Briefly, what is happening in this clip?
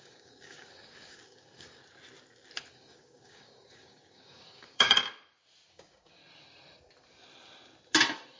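Metal cookware clatter.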